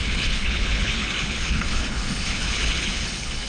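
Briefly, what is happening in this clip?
Skis sliding and turning through wet, heavy spring slush: a steady hiss that swells and fades. Wind buffets the microphone as a low rumble.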